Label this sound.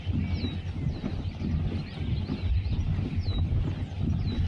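bird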